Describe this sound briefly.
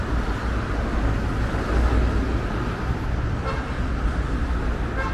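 City street traffic.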